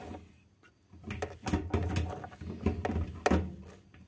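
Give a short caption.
Irregular clunks, knocks and rustling of a plastic fuel pump assembly and its rubber fuel hoses being handled and fitted into the fuel tank opening.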